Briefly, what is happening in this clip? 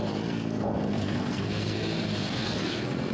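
Dirt bike engine running under way, its revs rising and falling several times.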